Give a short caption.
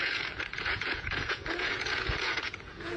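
Plastic treat pouch crinkling and rustling as it is handled, with fine crackles throughout.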